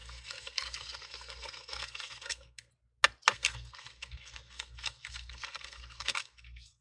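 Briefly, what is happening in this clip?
Phillips screwdriver backing out the small bottom-cover screws of an Asus Vivobook laptop: three runs of fast, dense clicking and scraping, separated by short pauses, with several louder sharp clicks.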